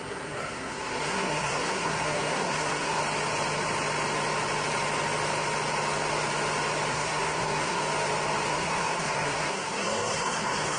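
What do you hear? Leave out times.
Ground power unit's engine running steadily, with a low hum and a steady high whine.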